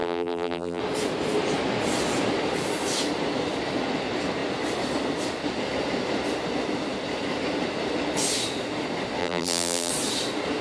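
Amtrak Acela Express electric trainset running past close by: a steady rush of wheels on rail, with several short, high hissing squeals from the wheels along the way.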